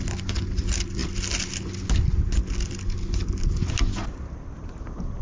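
Irregular clicking and crackling handling noise over a steady low hum; the clicks and hum both stop about three and a half seconds in.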